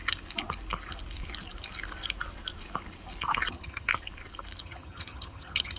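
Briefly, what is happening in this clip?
Small dog chewing and gnawing on a piece of raw chicken held out by hand: faint, irregular wet clicks and crunches of teeth on meat and bone, continuing throughout.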